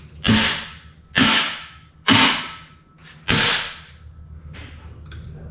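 Four hammer blows on a steel tool, each ringing out metallically and fading over about half a second. They are struck to break loose an engine cooling fan (fan clutch) that has rusted solid and will not unscrew.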